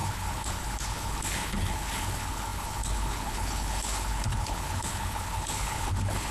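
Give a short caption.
Irregular clicks of computer keyboard keys as code is typed and edited, a few keystrokes at a time with short pauses between them.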